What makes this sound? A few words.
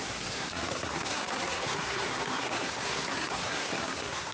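rain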